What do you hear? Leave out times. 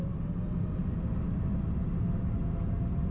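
Boeing 747-8 on its takeoff roll, heard from inside the cockpit as a steady low rumble.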